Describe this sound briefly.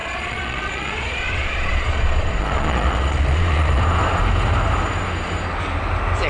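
MTU 16V4000 V16 diesel engine of a CRRC CDA5B1 locomotive starting.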